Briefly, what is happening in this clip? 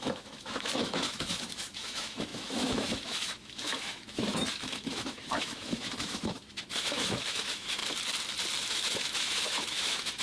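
Clear plastic wrapping crinkling and rustling as it is pulled off a newly unboxed cordless air compressor. Now and then there are knocks and thumps as the unit and packing are handled on the bench.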